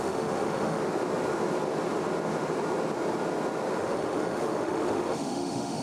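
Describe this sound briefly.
Steady industrial machine noise from a structural steel drilling, sawing and coping line.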